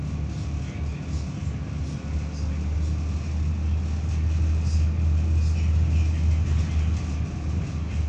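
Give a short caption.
Cabin sound aboard a Volvo B7RLE bus, its rear-mounted six-cylinder diesel running with a low drone as the bus drives.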